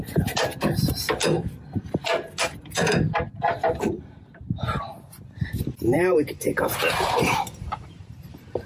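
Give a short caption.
Hand wrench and steel brake hardware clicking, clinking and knocking in many short, irregular strikes as the brake line and drum-brake backing plate are worked loose, with indistinct muttering underneath.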